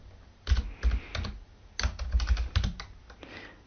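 Typing on a computer keyboard: two short runs of keystrokes, the first starting under a second in and the second about two seconds in.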